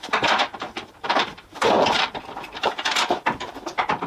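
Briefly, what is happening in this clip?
Irregular metallic clinks, clatters and knocks of hand tools and bolts being worked under a car while the subframe bolts are fitted.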